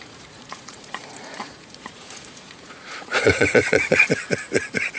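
Collie licking a vanilla ice cream cone: a few faint wet clicks at first, then a quick run of licks, about seven a second, for the last two seconds.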